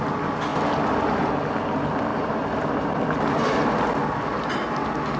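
Tomato and beef brisket stew boiling hard in a wok over a high flame: steady bubbling over a continuous rushing noise, swelling slightly about three and a half seconds in.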